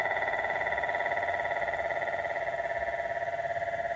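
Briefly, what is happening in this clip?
Small DC motor whining steadily as it spins a CD disc, with a fast, even flutter.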